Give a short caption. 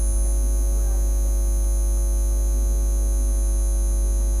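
Steady electrical mains hum with several constant tones, the hum of a public-address sound system left open between announcements.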